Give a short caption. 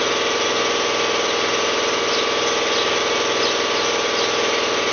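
Air-fed paint spray gun hissing loudly as primer is sprayed onto a bus.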